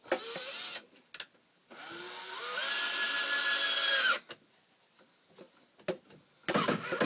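Cordless drill driving a screw into wood. It gives a short burst, then a longer run about two seconds in whose whine rises in pitch, holds steady and cuts off. A quick run of sharp clicks and knocks comes near the end.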